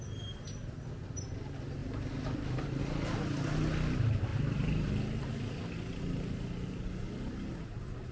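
A motor vehicle passing along the street: its engine grows louder, is loudest a little after four seconds in, then fades away.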